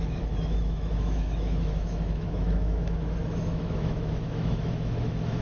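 Steady low drone of a bus's engine and road noise, heard from inside the passenger cabin while it drives along.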